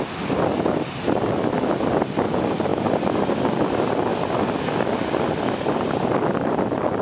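Ocean surf breaking and washing up the beach, with wind buffeting the microphone in gusts.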